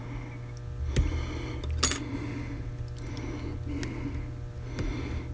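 A man's wheezy breathing close to the microphone, in regular breaths about a second apart, while he works the foil shield back on a piece of coax. About two seconds in there is a single sharp metallic clink, the loudest sound, with a lighter click a second before it. A faint steady low hum runs underneath.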